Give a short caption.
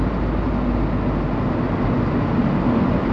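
Steady road noise of a moving car heard from inside the cabin: tyre noise on the road surface with engine hum.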